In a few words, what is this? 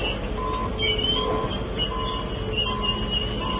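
log truck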